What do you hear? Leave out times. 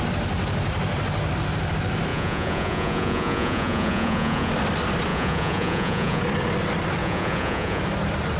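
Several tractor diesel engines running steadily as a Steyr, a John Deere, a Zetor 7011 and a vintage blue Zetor drive past one after another.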